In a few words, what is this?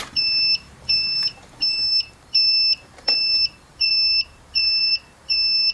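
turn-signal beeper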